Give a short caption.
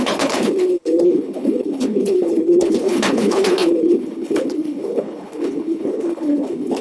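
Many domestic pigeons cooing together.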